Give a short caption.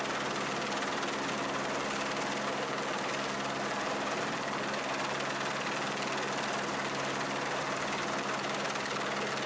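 Helicopter hovering overhead with a signal slung beneath it on a long line, its rotor and engine running steadily: a low hum of a few held tones under an even rushing noise.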